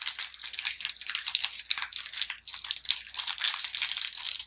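Foil Yu-Gi-Oh! booster pack wrappers crinkling and crackling continuously as they are handled and opened.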